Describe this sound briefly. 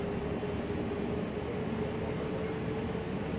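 Gillig low-floor city bus heard from inside the cabin, its engine and drivetrain running with a steady whine that slowly rises in pitch as the bus gathers a little speed, over a constant rumble of road and cabin noise.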